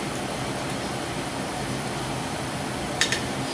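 Steady fan-like whir in a small room, with one short metallic scrape near the end as a steel journal scratch hook touches a tin can.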